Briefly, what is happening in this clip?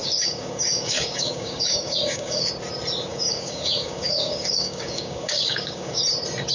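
Small birds chirping over and over in short high notes.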